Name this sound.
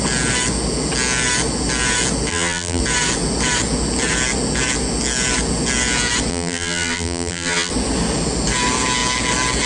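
nail file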